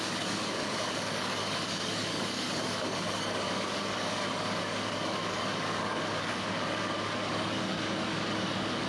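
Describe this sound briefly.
Diesel engine of a crawler-mounted bored-pile drilling rig running steadily.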